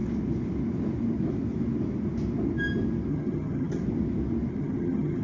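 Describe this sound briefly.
Steady low rumble of a London Overground electric passenger train running along the line, heard from inside the carriage.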